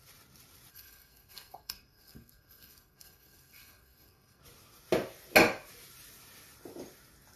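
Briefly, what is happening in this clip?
Kitchen utensils clinking and knocking against a glass baking dish.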